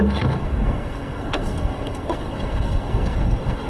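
A single heavy thud as a large plastic water jug is set down on the sailboat's deck, followed by a few light knocks, over a steady rumble of wind and water.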